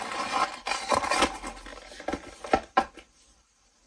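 Handling noise of a cardboard box and a plastic bottle rubbing and scraping in the hands, then a few light knocks as they are set down on a repair mat.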